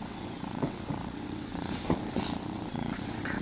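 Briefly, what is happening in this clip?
Young kitten purring faintly and steadily.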